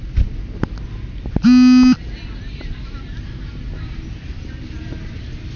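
A single short, loud car-horn honk about two seconds in, lasting about half a second, after a few sharp clicks.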